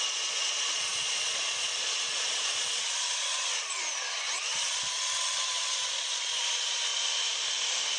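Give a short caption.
Black & Decker PS7525 electric pole saw running at full speed with a high-pitched whine as its chain cuts into a fallen tree trunk.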